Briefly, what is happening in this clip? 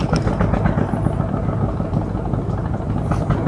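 A boat engine running steadily at a low, even idle.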